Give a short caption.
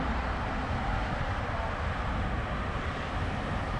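Steady wind and road noise from riding a road bike among traffic, heaviest as a low rumble.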